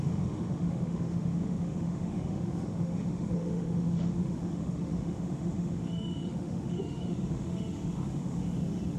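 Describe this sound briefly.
Long Island Rail Road M7 electric train standing at the platform with a steady loud hum from its onboard equipment.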